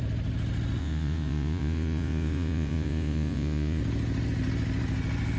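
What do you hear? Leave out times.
Aprilia Tuono V4 1100 Factory's 65-degree V4 engine idling steadily through an Akrapovic exhaust.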